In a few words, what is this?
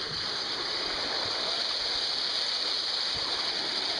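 water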